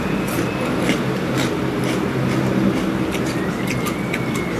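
Close-up chewing of crisp deep-fried pork intestine (chicharon bulaklak): scattered short crunches and wet mouth sounds. A steady low hum runs underneath.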